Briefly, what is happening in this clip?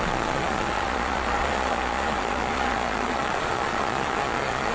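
First-generation Dodge Ram 350's Cummins 12-valve inline-six diesel engine running steadily at idle and low speed as the truck moves.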